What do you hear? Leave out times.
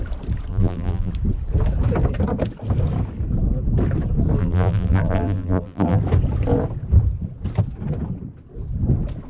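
Wind rumbling on the microphone aboard a small fishing boat, with repeated knocks and thuds on the boat as a catfish is hauled aboard and laid on the deck.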